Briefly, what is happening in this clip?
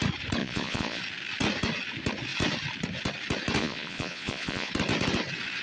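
An aerial fireworks barrage.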